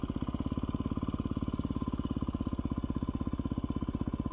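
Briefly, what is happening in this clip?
Yamaha WR250R's single-cylinder four-stroke engine running steadily at low revs in low gear while the bike is ridden as slowly as possible through a cone course.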